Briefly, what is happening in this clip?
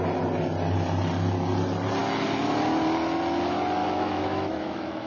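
Winged sprint-type race car engines running hard around the circuit, their pitch rising and falling as they accelerate and lift off.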